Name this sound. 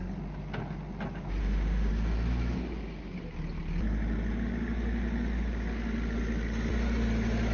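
siren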